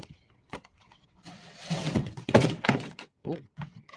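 Handling noise on a glass terrarium and its lid frame: scattered knocks, a scraping slide about one and a half seconds in, then a quick cluster of louder knocks and clatter.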